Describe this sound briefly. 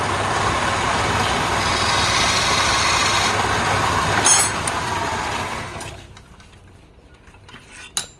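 Wood lathe running with a steady hum.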